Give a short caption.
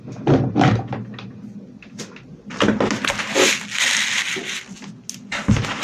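Hands handling journal pages covered in cellophane and clear plastic film: crinkling and rustling of the film and paper in several bursts, with light taps and clicks in between.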